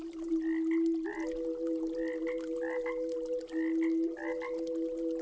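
Frogs croaking: a run of short calls, often in quick pairs, from about half a second in to about four and a half seconds in. They sound over two steady held tones from the meditation drone, the higher one joining a little under one and a half seconds in.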